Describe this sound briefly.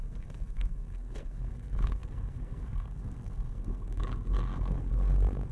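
Car driving along a road, heard from inside the cabin: a steady low rumble of engine and tyres, with a few short knocks.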